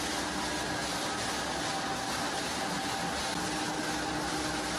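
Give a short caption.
Steady drone of workshop machinery.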